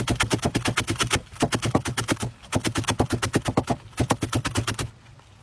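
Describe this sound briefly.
Rapid chopping with a Chinese cleaver on a thick wooden chopping block.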